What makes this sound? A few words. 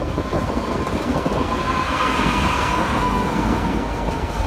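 locomotive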